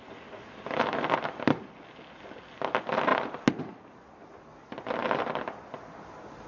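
Aerial fireworks shells going off with sharp bangs, two just at the start and then single ones about 1.6 and 3.6 seconds in. Three spells of dense crackling follow, each under a second long, as the gold stars break up.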